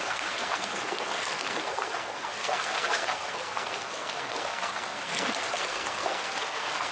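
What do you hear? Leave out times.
Small sea waves lapping and sloshing against a small boat's hull: a steady wash of little splashes and trickles that swells and eases gently, with no surf roar.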